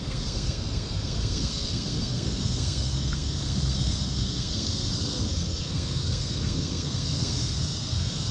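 Summer insects buzzing steadily and high-pitched, over a low rumble.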